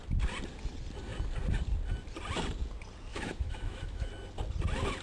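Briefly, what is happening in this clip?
Traxxas E-Maxx electric RC monster truck's motors and gears whining in repeated throttle bursts that rise and fall in pitch, with short pauses between. Its tyres scrabble over dirt and stones as it climbs a rocky slope.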